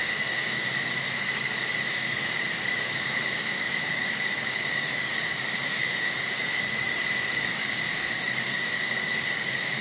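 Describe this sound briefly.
F-15SG's twin Pratt & Whitney F100 turbofans running at idle: a steady high turbine whine over a constant rush of jet noise, unchanging throughout.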